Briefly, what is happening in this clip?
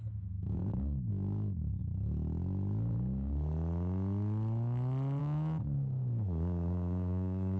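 Mitsubishi Lancer CE coupe engine through a cheap cannon-style aftermarket exhaust with the resonator removed, loud, revving up through the gears.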